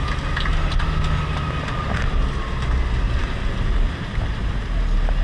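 Amphibious tour vehicle's engine running with a steady low rumble as it climbs a boat ramp out of the water, with a sharp knock about a second in and a smaller one about two seconds in.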